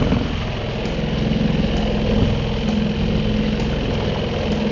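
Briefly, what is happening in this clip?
Suzuki 90 outboard motor running steadily at trolling speed, a low hum with a few held tones.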